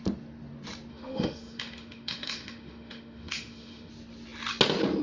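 Light plastic clicks and taps as a toy spinning top is fitted into its rip-cord launcher, then near the end a sharp crack followed by a rush of noise as the cord is pulled and the top launched.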